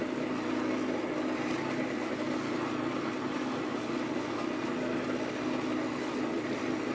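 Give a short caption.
Gas engine of a Yardmax YD4103 power wheelbarrow running steadily as it drives fully loaded with about 660 lb of gravel and concrete bags.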